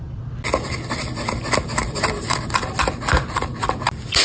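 Chef's knife chopping baby spinach on a wooden cutting board: a fast, uneven run of knife strokes starting about half a second in, with a few louder knocks near the end.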